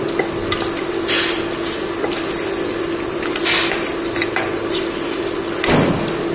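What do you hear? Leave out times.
A wooden spoon stirring diced onions and whole spices in oil in a stainless steel pot, scraping and knocking against the pot now and then over a steady low hum.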